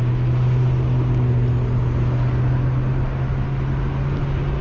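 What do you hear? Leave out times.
Wind rushing over the microphone of a cyclist riding along a city street, with traffic around.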